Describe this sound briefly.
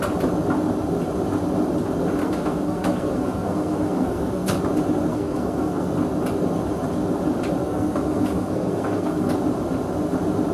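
Hoover VHV680C vented tumble dryer running on a drying cycle: a steady motor and drum hum, with scattered light clicks throughout.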